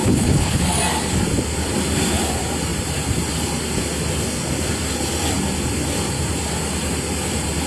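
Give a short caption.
Steady rumble and swish of a passenger coach rolling slowly through an automatic coach wash plant, its tall rotating brushes scrubbing along the coach side.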